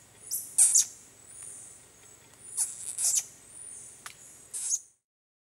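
Spectral tarsier calling: very high, shrill squeaks and whistles in clusters about once a second, several of them sweeping steeply down in pitch.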